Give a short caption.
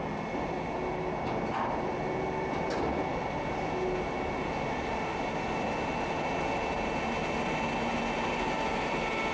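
Freight train rolling beneath, its wheels clicking over rail joints, with the rumble of a ChME3 diesel shunting locomotive as it passes.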